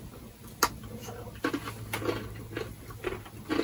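Chewing and crunching a bite of a Heath bar, brittle toffee in milk chocolate, heard as a handful of short, separate crunches.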